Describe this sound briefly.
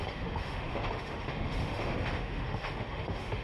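Excursion train rolling steadily along the track with a continuous rumble of wheels on rail.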